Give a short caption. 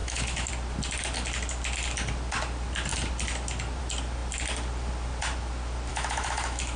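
Typing on a computer keyboard: scattered keystrokes.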